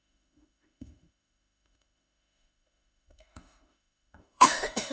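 Handling noise from plastic toy dolls being moved close to the phone: a couple of faint clicks, then a loud, brief rustling clatter about four and a half seconds in.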